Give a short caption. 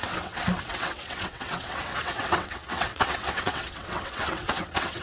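Plastic zip-top bag crinkling and rustling as a hand kneads moist breadcrumb-and-corn pack bait inside it, in irregular crackles throughout.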